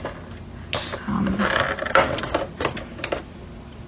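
Handling noise of cardstock and a scoring tool on a score board: soft rustles and light taps, with one sharp click a little over two seconds in.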